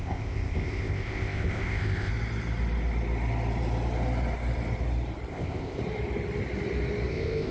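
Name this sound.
train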